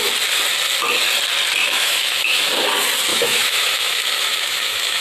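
A metal ladle stirring and scraping rice and vegetables in a pressure cooker pot, over a steady sizzle of frying.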